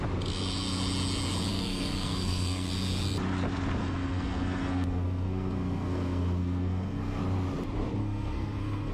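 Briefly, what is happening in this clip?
Boat engine running steadily under way, with wind buffeting the microphone and the rush of water against the hull.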